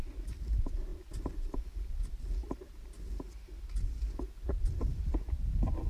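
Crampon-spiked boots crunching into firm snow at a walking pace, about two to three sharp steps a second, with a trekking pole planting in between, over a low rumble on the microphone.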